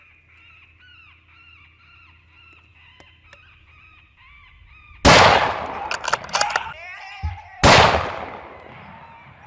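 Repeated honking bird calls, then two loud gunshots about two and a half seconds apart, with a few sharp clicks between them. The first shot strikes a coyote.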